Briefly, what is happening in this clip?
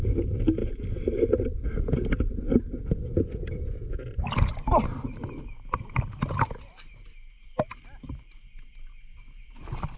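Water sloshing and splashing with small knocks as a spearfisher gets into the water.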